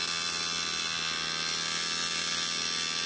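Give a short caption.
Motorcycle engine revving up and easing off again and again while riding a dirt trail.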